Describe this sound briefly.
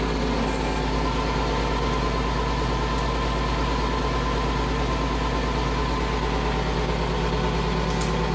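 Crane truck's engine idling steadily.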